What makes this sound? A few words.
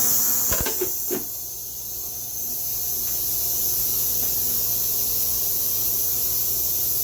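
ultrasonic cleaner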